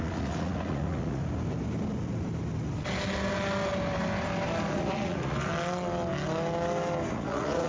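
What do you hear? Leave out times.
Dirt-track stock cars running practice laps, their engines rising and falling in pitch as they come off and on the throttle through the turns.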